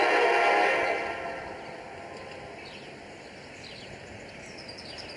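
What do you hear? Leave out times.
Diesel freight locomotive's air horn sounding from a distance as the train approaches, a chord of several tones.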